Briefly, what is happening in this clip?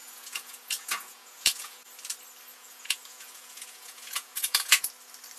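Small plastic and metal parts of a cordless drill's gearbox clicking and rattling as they are handled and fitted together by hand.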